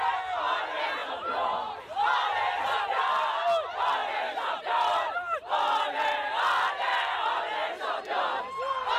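A group of young women footballers shouting and cheering together in a loud victory celebration, many voices at once, with a brief lull about two seconds in.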